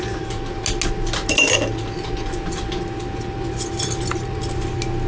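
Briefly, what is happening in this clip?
Light clicks and clinks of small metal items, a pearl-sizing card and an oyster knife, handled on a tabletop.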